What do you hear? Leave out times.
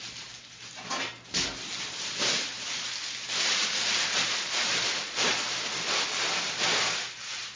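Rustling and handling noise from a PC case and its packaging, with many scattered clicks and knocks.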